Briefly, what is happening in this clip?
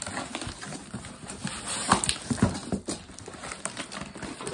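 Cardboard shipping box being pulled open by hand: flaps scraping, rustling and knocking at irregular moments.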